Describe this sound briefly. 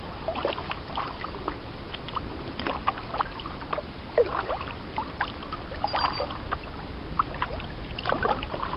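Kayak being paddled on calm water.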